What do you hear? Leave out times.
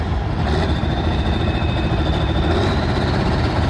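Diesel pulling tractor's engine revving hard under load against the pulling sled, with a turbo whistle rising in pitch as it spools up.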